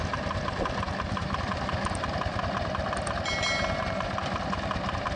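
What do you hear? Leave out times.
The Yanmar single-cylinder diesel engine of a two-wheel hand tractor runs steadily under load while the tractor works a flooded rice paddy.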